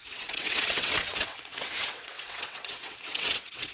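Packaging bags crinkling and rustling as they are handled and pulled out of a shipping package, with irregular crackles.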